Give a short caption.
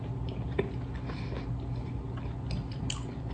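Close-up chewing of lobster tail meat in sauce: soft wet mouth sounds with scattered small clicks.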